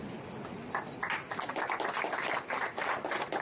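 A small group of people clapping by hand, starting about half a second in and going on as many quick, uneven claps; faint room murmur before it.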